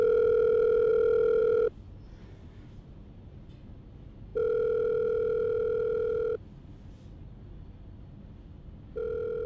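Telephone ringback tone of an outgoing call ringing: three long, steady beeps of about two seconds each, repeating every four to five seconds, each a little quieter than the one before.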